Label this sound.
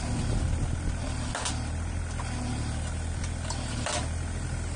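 post driver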